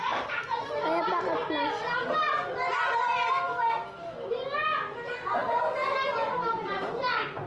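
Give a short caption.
Children's voices chattering and calling out throughout, with a few sharp knocks on the table.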